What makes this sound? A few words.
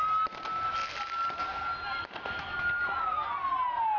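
siren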